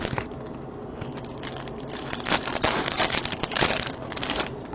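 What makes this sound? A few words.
foil wrapper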